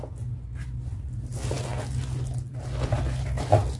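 Handling noise as doll bags and pouches are moved about on a table: irregular bursts of rustling and crinkling, with one sharp tap a little before the end, over a low steady hum.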